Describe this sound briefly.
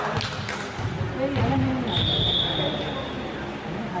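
Indoor volleyball rally: sharp smacks of hands and arms hitting the ball, shoes squeaking on the wooden court, and players' voices calling, all echoing in a large hall.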